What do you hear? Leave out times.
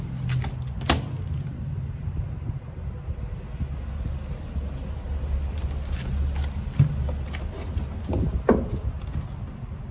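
Unpacking a cardboard box: cut plastic packing straps pulled away and cardboard flaps opened, with scattered sharp clicks and knocks over a steady low rumble.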